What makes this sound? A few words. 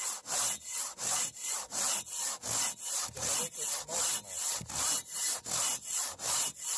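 hand saw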